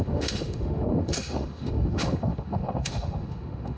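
Four sharp clicks from the Tomb sentinels' ceremonial drill, evenly spaced a little under a second apart.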